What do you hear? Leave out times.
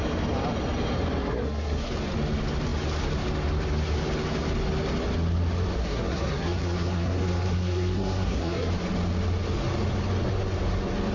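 Sherp amphibious all-terrain vehicle's diesel engine running steadily, its pitch dipping slightly and rising again.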